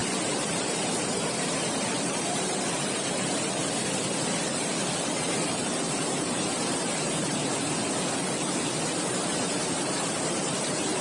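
Floodwater rushing in a torrent down a street, a loud, steady, even rush of water. It cuts off abruptly near the end.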